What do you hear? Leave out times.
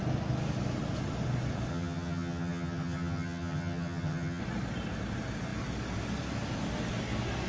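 Road roller's diesel engine running steadily.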